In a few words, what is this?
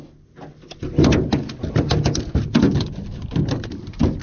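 thumps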